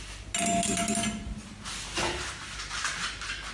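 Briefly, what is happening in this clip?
Scattered thumps and knocks in a small room.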